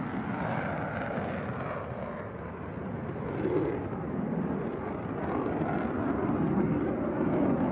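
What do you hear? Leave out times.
F-35A Lightning II fighter jets' single turbofan engines as the jets fly past, with a sweeping, phasing whoosh.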